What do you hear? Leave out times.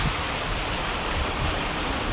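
Wall fountain's water spouts splashing steadily into a stone basin.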